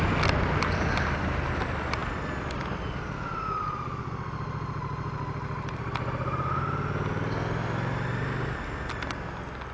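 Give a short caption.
Moto Guzzi V100 Mandello's 1042 cc liquid-cooled 90° V-twin running under way, with wind rushing over the microphone.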